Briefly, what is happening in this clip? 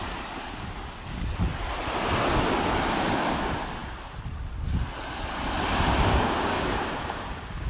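Small waves on Lake Malawi breaking and washing up a sandy shore.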